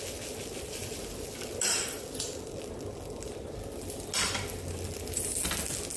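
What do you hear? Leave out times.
Beaten egg sizzling in a nonstick frying pan while a spatula scrapes and rolls the omelette, with several sharp clacks of the spatula against the pan. The sizzle swells in a few stretches.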